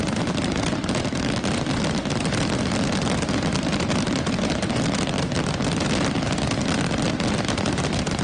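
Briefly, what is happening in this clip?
A huge barrage of fireworks rockets (voladores) bursting without pause, so dense that the bangs run together into one continuous, loud rumble with crackling on top.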